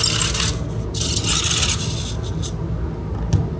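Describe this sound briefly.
Emo desktop robot being handled: small plastic clicks and a rattling of its body and moving legs as it is lifted from its charging dock and held.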